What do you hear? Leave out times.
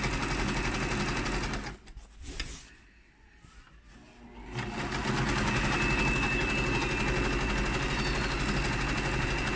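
Electric sewing machine running steadily as it stitches a hem in fabric.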